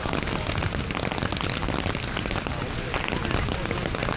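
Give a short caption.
Rain falling steadily, with many sharp, irregular drop hits striking a surface close by.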